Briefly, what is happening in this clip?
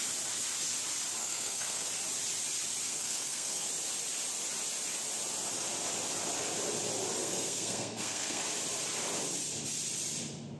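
Compressed air hissing steadily from a spray-gun air line.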